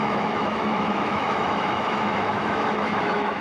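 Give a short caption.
Wagons of a long car-carrier freight train rolling past on the rails.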